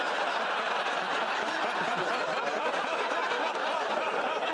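Studio audience laughing, a steady sustained wave of laughter at full level.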